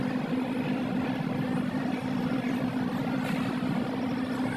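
A steady low hum under a wash of background noise.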